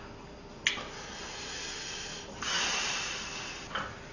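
Pork belly strips sizzling in a frying pan as they are laid in with tongs. There is a light click about a second in, and the sizzling grows louder for a while after the middle.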